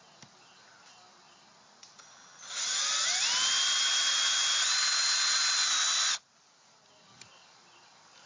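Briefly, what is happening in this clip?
Cordless drill driving screws into PVC pipe.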